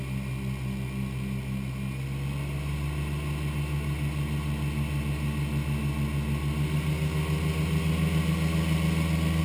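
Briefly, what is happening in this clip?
Airboat engine and air propeller running at speed, a loud steady drone whose pitch steps down and back up several times as the throttle changes.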